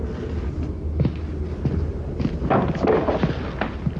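A few footsteps on a wooden hut floor: one about a second in, then several closer together near the end.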